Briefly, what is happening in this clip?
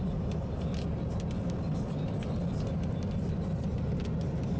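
Car interior road noise while driving at highway speed: a steady low rumble of tyres and engine, with faint scattered ticks over it.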